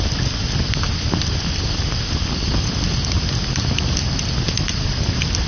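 Wood campfire burning, with irregular sharp crackles and pops scattered over a steady low rumble.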